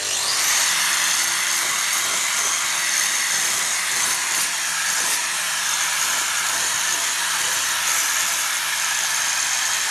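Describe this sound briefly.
Handheld angle grinder with a hoof-trimming disc running steadily as it grinds down a dairy cow's hoof.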